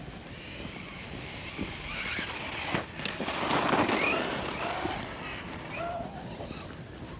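Brushless electric RC truck driving on dirt: the motor's whine glides up and down as it is throttled. It swells to its loudest about three and a half seconds in and fades after, with a sharp knock about two and a half seconds in.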